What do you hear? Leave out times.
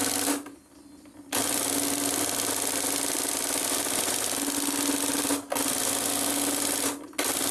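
Industrial embroidery sewing machine stitching gold cord at high speed: a steady, loud mechanical whirr with a constant hum.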